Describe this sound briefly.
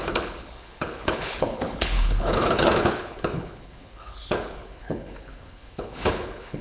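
Footsteps and rustling on a wooden stage floor: a few irregular knocks.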